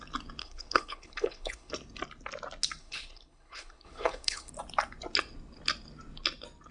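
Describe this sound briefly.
Close-miked chewing of a soft lemon-filled doughnut dusted with powdered sugar: a steady run of wet, sticky mouth clicks and smacks.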